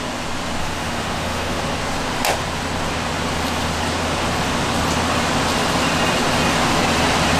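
Steady machine noise, an even rushing hiss over a low hum, with one short sharp click about two seconds in.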